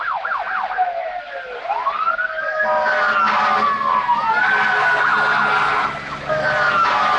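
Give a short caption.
Emergency-vehicle siren.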